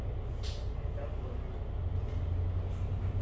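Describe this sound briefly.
Alexander Dennis Enviro500 double-deck bus running in slow traffic, heard inside the cabin from the upper deck.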